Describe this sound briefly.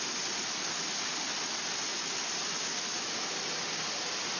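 Seed grain pouring into a seed drill's hopper: a loud, steady rushing hiss that holds on without a break.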